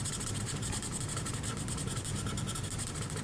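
Alcohol marker nib scratching softly on cardstock as colour is laid down in small strokes, with a faint steady hum underneath and a light click near the end.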